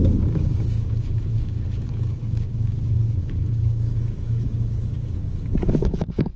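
Steady low rumble, with a handful of sharp clicks and knocks about five and a half seconds in.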